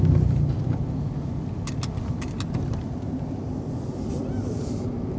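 Road and engine noise inside a moving vehicle's cabin: a steady low rumble, with a few light clicks or rattles about one and a half to two and a half seconds in.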